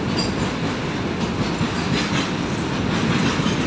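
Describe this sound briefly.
Goods train of covered wagons rolling steadily past: a continuous rumble of wheels on rail, with scattered clicks as the wheels pass over rail joints.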